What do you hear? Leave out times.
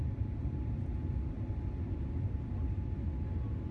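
Steady cabin noise inside a Boeing 787-8 airliner on approach: an even low rumble of engines and airflow, with a faint steady whine running through it.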